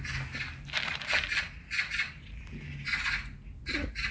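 Footsteps on grass and fallen leaves, a step roughly every half second to second.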